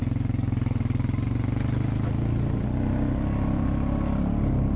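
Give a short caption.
ATV engine running as the quad is ridden along a dirt trail.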